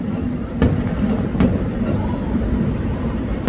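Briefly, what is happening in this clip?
Aerial fireworks shells bursting.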